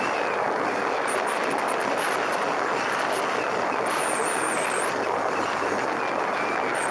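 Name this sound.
motorcycle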